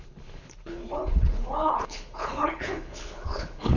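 A person's voice in a dark, quiet room, making several short high-pitched sounds that rise and fall, between about one and three seconds in.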